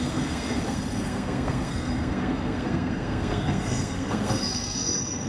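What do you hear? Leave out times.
A diesel freight train rolling past on a curve.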